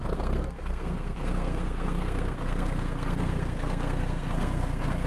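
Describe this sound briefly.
Cummins L10 inline-six diesel truck engine cold-starting without its block heater.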